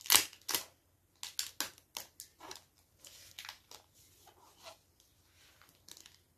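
Clear plastic protective film crinkling and crackling as it is peeled off a new smartphone by hand: a quick run of sharp crackles in the first second, then scattered softer crinkles that thin out near the end.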